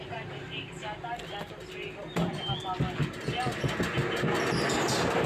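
Roti canai dough being slapped and patted on an oiled metal table: one sharp slap about two seconds in, then a run of softer thumps. A rush of noise builds toward the end.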